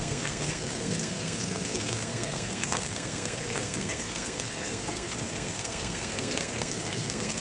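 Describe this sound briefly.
Steady hiss with fine crackling from makchang and pork belly sizzling on a grill pan, with rain falling.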